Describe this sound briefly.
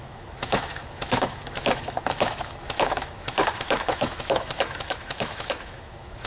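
A JG SIG 552 airsoft electric rifle shooting BBs into a paper target on pegboard, each shot a sharp crack.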